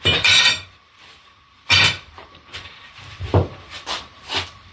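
Cleaver chopping through a lamb carcass's rib bones on a wooden chopping block: a few sharp, heavy blows with a metallic clink, then lighter knocks.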